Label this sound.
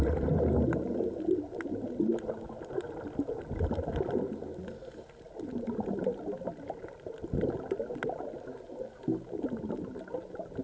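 scuba bubbles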